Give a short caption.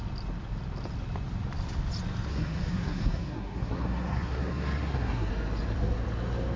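Road traffic at a city intersection: a steady low rumble of vehicle engines and tyres.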